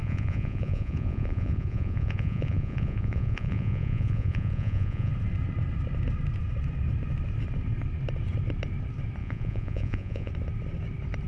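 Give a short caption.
Cabin noise of a passenger jet landing, heard through the window seat.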